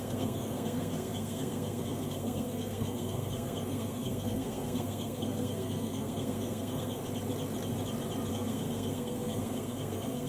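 Steady low hum with a faint even hiss: room tone, with no distinct brush strokes standing out.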